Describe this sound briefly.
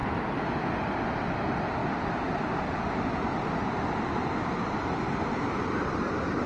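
Steady rushing of a waterfall: water cascading into a pool, a constant even noise with no breaks.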